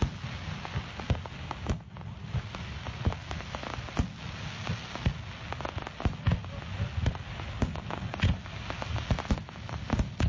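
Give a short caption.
Aerial fireworks shells bursting in quick, irregular succession.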